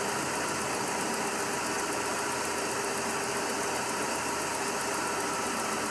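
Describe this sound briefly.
BMW E46 318i M43 1.9-litre four-cylinder engine idling rough, the sign of the intermittent rough-idle fault the owner has not traced.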